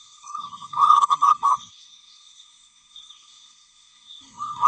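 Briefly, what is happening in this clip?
Zebra dove (perkutut) cooing.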